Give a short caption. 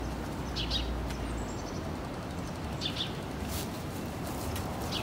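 A dog playing in dry fallen leaves, rustling and crunching them as it pounces and bites at them, over a steady low rumble.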